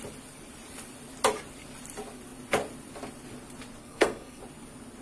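Metal slotted spatula knocking against a nonstick frying pan while stirring chopped onions and tomatoes: three sharp knocks about a second and a half apart, with fainter taps and scrapes between.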